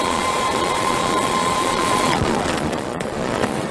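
Parrot Bebop 2 drone's internal cooling fan running with a steady whine that drops in pitch and dies away a little over two seconds in, with a sharp click, as the drone restarts itself during its firmware update.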